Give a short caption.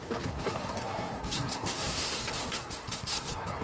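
Lawn mower pushed over paving and tiles, its wheels and frame clattering and knocking unevenly, with footsteps.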